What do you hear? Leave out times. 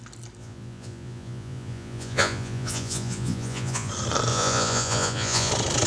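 Boston terrier breathing and licking its lips over a steady low hum.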